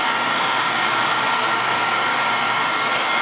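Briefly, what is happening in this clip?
A two-stage plastic recycling machine running steadily: an even mechanical whir with several constant high-pitched whining tones over it.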